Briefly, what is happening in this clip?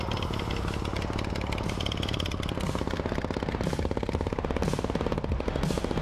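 Motorcycle engine running under way with a fast, even beat of firing pulses.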